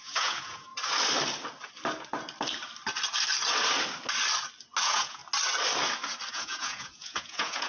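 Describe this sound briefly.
Mason's trowel scraping and spreading wet gravel concrete on a slab, in irregular gritty strokes that start and stop.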